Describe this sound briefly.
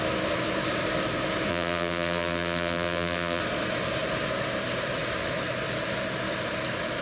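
Case IH 2388 combine harvester running while harvesting sunflowers: a steady engine and threshing drone with a sustained whine.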